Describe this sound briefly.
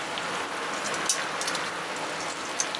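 Large pot of water at a rolling boil, bubbling steadily around noodles in a steel strainer basket.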